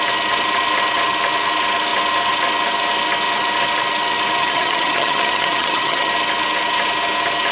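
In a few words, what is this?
lathe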